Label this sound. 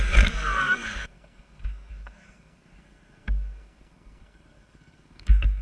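dirt bike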